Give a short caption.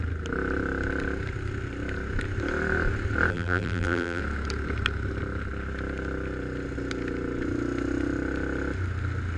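ATV engine running as the quad rides over a rough, snowy trail, its note rising and falling with the throttle.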